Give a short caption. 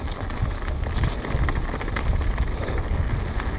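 Mountain bike rolling downhill: a steady rush of tyre noise, with the chain and frame rattling in scattered clicks and a low rumble of wind on the microphone.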